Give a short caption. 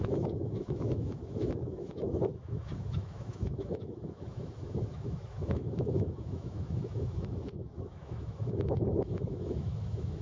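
Wind buffeting the camera's microphone.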